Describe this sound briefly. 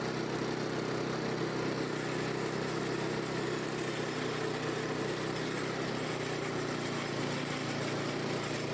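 Briggs & Stratton 12.5 hp I/C single-cylinder lawn tractor engine running steadily at a constant speed.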